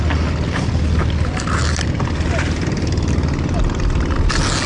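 A low, steady engine hum, with a few faint clicks and a brief rush of hiss about four seconds in.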